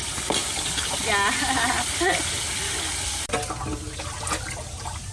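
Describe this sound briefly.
Water scooped with a plastic dipper from a large clay water jar and poured into a plastic basin of leafy greens, with splashing and trickling. Before that, a sharp click and a short spoken phrase.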